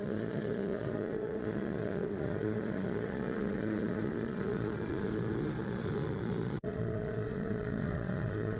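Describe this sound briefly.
Claas Jaguar 840 forage harvester running steadily under load while picking up and chopping grass for silage, with a tractor working alongside.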